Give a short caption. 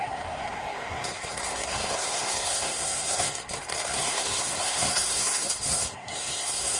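Wood lathe spinning a log blank while a hand-held chisel cuts it: a rough scraping, rasping hiss as shavings are peeled off. It breaks off several times where the tool is lifted and the lathe's steady motor hum shows through.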